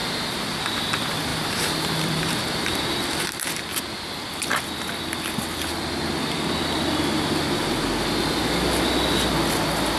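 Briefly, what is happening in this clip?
Steady rush of flowing river water under a thin, steady high tone, with scattered clicks and rattles of fishing gear being handled.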